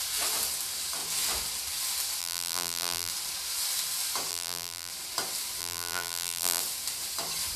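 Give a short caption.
Mixed vegetables and freshly added peas sizzling in hot oil in a kadhai, with a spatula scraping and knocking against the pan as they are stir-fried.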